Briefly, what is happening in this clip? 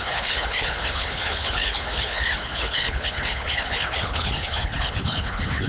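Ducks and geese calling.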